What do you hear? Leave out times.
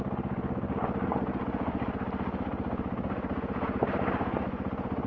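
KTM enduro motorcycle engine running steadily at low revs, with scattered short bursts of rough noise over it.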